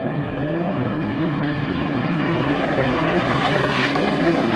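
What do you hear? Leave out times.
Delta Airbus A330 landing: after touchdown its jet engines swell to a loud, steady rush as it rolls out and slows on the runway with reverse thrust.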